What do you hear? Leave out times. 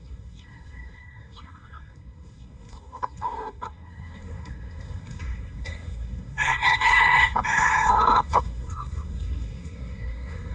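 Game roosters crowing.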